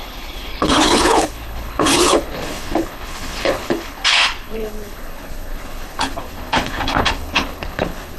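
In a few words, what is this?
knife chopping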